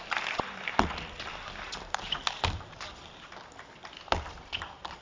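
Scattered light taps and about three dull thumps spaced a second and a half apart, over a faint hall hiss: players' footsteps and a table tennis ball tapping between points.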